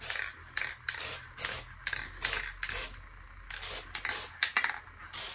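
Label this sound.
spray paint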